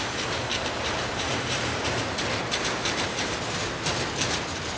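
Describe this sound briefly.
Freight train's autorack cars rolling past close by: a steady, loud rumble of steel wheels on rail, with a constant run of clicks and knocks.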